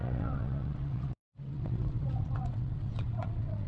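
A steady low mechanical hum runs under faint voices. It breaks off in a brief total silence a little over a second in, then goes on with a few light clicks.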